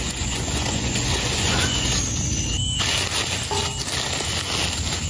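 Dry fallen leaves crackling and rustling as a hand brushes and sweeps them aside on the forest floor.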